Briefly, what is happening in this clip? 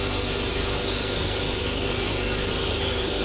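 Hypertherm 65 plasma cutter on a CNC plasma table cutting steel plate: a loud, steady hiss of the plasma arc and air jet, with a steady hum underneath.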